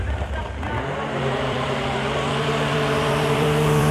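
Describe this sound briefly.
Drag-racing snowmobiles at full throttle.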